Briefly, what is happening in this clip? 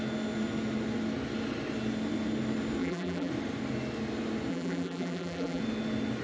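A steady low hum.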